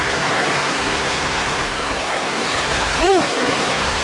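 Water falling down a large water-wall fountain, a steady rushing roar with no break. Faint voices show through it about three seconds in.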